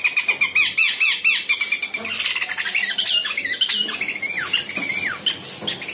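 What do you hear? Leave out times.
Pelanduk semak (Horsfield's babbler) singing: each bout opens with a fast rattling trill and runs on into quick up-and-down notes.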